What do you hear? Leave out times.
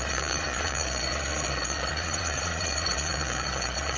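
Truck-mounted DTH borewell drilling rig and its air compressor running steadily: a loud, unbroken low drone.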